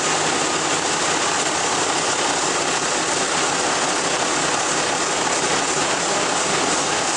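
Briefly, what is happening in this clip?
Bare diesel engine on a test stand, running steadily.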